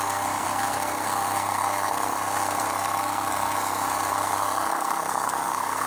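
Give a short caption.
RIX SA-3E oil-less electric scuba compressor running steadily while it builds pressure through its moisture towers and back pressure regulators.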